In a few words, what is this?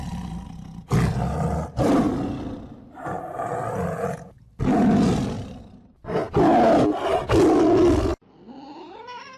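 predator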